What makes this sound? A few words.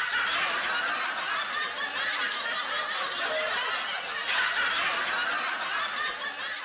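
laugh track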